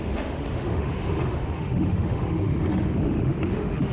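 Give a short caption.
Running noise inside an MTR K-Train electric multiple unit travelling at speed.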